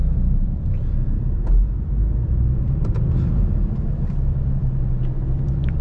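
Semi-truck's diesel engine heard from inside the cab as the truck pulls away, a steady low rumble with a few light clicks and rattles.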